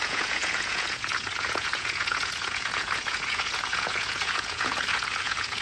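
Chicken wings deep-frying in oil at about 350 degrees: a steady, dense crackling sizzle of bubbling oil.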